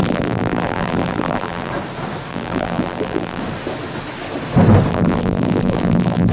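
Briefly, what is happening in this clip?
Steady rain falling.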